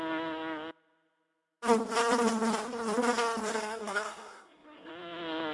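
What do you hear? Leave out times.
Honey bees buzzing in several separate recordings cut together.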